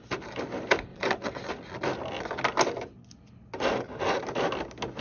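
Clear plastic blister tray crackling and clicking as small figure parts are pried out of it, with a short lull about three seconds in.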